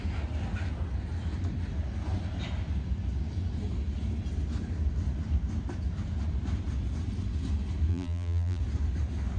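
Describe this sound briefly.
Loaded freight cars of a CSX train rolling past at close range: a steady low rumble of steel wheels on rail, with repeated wheel clicks throughout.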